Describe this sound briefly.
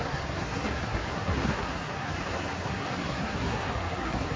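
Shantui crawler bulldozer's diesel engine running under load as it pushes soil, a steady low rumble, with wind buffeting the microphone.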